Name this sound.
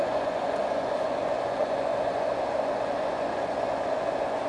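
white noise machine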